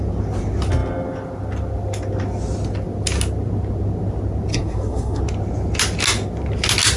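Plastic Lego pieces of a brick-built toy pistol clicking as it is handled: a few light, scattered clicks, then a quick run of sharper, louder clacks in the last couple of seconds.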